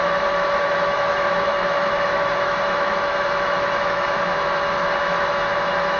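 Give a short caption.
Metal lathe running at a steady speed, its spindle and gear train giving a constant whine of several tones as the carriage feeds the tool along the shaft.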